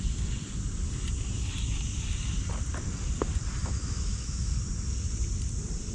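Outdoor ambience: steady high-pitched insect chirring over a low wind rumble on the microphone, with a few faint ticks about two and a half seconds in.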